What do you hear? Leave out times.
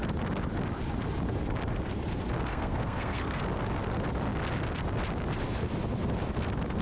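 Rental kart's engine running at racing speed, heard from onboard with wind buffeting the microphone.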